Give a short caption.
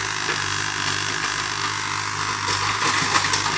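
Mini excavator's diesel engine running at a steady drone.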